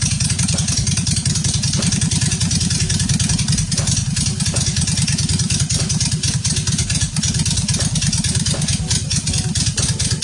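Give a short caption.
Honda Shadow Ace V-twin motorcycle engine running steadily at idle, an even stream of exhaust pulses, on a newly fitted set of main and idle jets in its single-carburetor setup while the tune is being dialled in.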